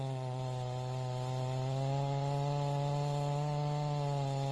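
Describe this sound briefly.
Ported Stihl MS461 two-stroke chainsaw with a 36-inch bar and semi-chisel chain cutting through a large cypress log under load, its engine running steadily.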